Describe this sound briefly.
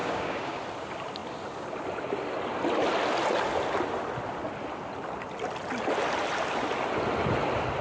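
Sea surf.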